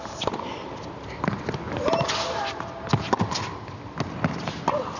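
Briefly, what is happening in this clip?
Tennis rally in an indoor arena: a serve.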